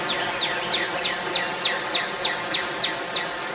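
A bird calling faintly: a run of about a dozen short notes, each sliding downward, about three a second, growing a little louder toward the middle and stopping shortly before the end, over a faint steady hiss.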